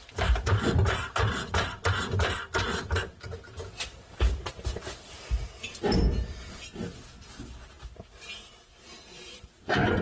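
Hand work on a car's front suspension: a quick run of small metal clicks and rattles, a single knock a few seconds later, then two louder knocks near the end.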